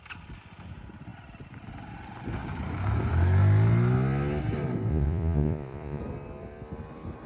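Motorcycle pulling away and accelerating, its engine note climbing in pitch, dropping briefly about four and a half seconds in and climbing again, then fading as the bike rides away.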